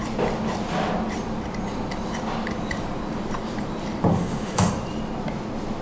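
Knife working along the ribs of a split suckling pig on a wooden cutting board, the blade giving a few sharp knocks against bone and board, two louder ones close together near four and a half seconds in, over a steady low hum.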